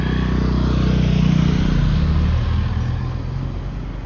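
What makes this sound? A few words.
car engine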